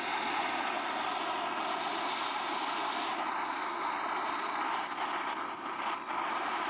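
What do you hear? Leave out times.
Chainsaw running as it carves into wood, its engine pitch rising and falling through the cuts.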